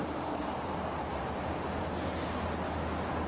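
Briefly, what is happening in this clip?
Steady road traffic noise: a constant low hum under a rushing wash.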